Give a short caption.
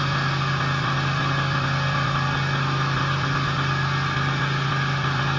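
Engine-driven pressure washer running steadily, with the hiss of its high-pressure water spray.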